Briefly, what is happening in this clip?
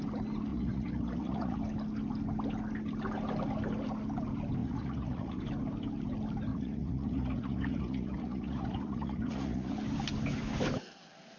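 Water trickling and lapping against a small boat's hull over a steady low hum.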